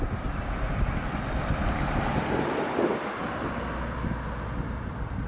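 A 1967 Ford Thunderbird with a 390 V8 driving away down the road, its engine and tyre noise strongest about halfway and easing off toward the end, with wind rumbling on the microphone.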